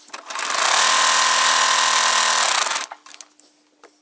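Electric sewing machine stitching fabric through foundation paper along a dotted seam line. It runs at a steady speed for about two seconds, starting about half a second in, then stops, followed by a few faint ticks.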